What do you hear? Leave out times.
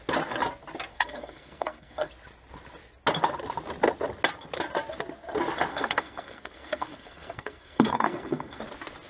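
Empty glass bottles and aluminium cans clinking and rattling against each other as gloved hands dig through a recycling bin full of them, with plastic bags rustling.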